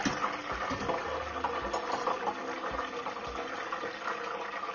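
Dried red peppers deep-frying in hot oil: a steady, dense sizzle full of fine crackles, growing a little quieter near the end once a glass lid is on the pot.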